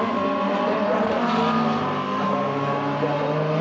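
Racing car engines running at speed on track, several engine notes heard at once in a steady, loud mix.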